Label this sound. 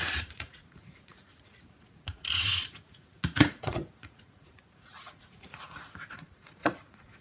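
tape runner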